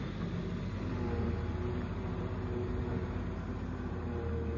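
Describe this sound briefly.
Ashok Leyland lorry's diesel engine pulling away, laden with mud.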